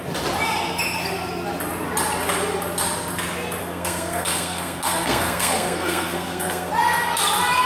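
Table tennis ball clicking off rubber paddles and the table in rallies, a series of short sharp pings with brief gaps, over voices in the hall.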